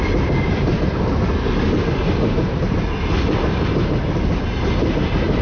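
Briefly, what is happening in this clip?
EP20 electric locomotive hauling a passenger train passes close by.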